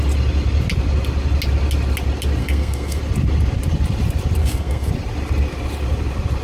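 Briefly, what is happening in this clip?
A delivery truck's engine running steadily nearby as a low rumble.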